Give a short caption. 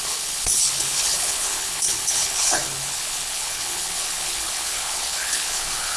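Leafy greens sizzling in oil in a stainless steel kadai while a metal spatula stirs them, scraping and clinking against the pan.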